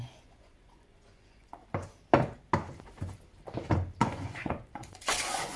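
A metal slotted spoon scooping baked rice off a parchment-lined baking tray into a ceramic bowl. A run of knocks and clinks starts about one and a half seconds in, with a longer scraping rustle near the end.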